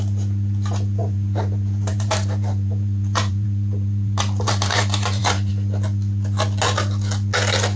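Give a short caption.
Scattered light clicks and scrapes of a scalpel trimming covering tissue on a balsa model wing.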